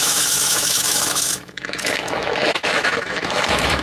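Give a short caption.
Dry rice grains poured from a plastic bag through a funnel into a small fabric bag, a steady hiss of running grains while filling a rice-bag seam press. It comes in three long pours broken by brief pauses.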